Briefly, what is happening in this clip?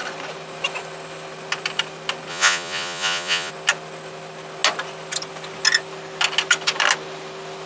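Irregular metallic clicks and clinks of nuts, bolts and washers being handled and started by hand on a pickup's rear fender.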